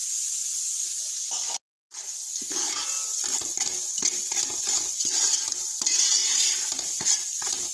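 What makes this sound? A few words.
stirring pot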